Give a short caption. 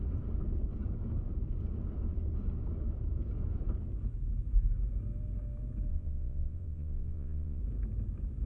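Kitchen dishwasher running, heard through contact microphones on its stainless steel door: a steady low churning rumble.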